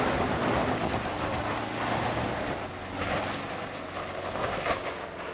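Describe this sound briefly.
Three-door Toyota Land Cruiser's engine working hard up a steep loose-dirt slope, with its tyres scrabbling and throwing dirt and gravel.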